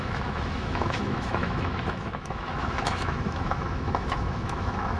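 Steady rumbling noise of a car driving, heard from on board, with scattered light knocks and wind buffeting the microphone.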